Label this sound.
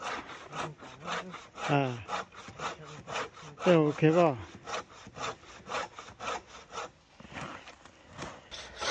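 hand saw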